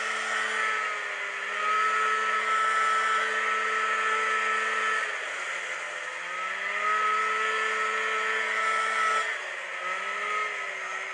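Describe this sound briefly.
Snowmobile engine heard from the rider's seat.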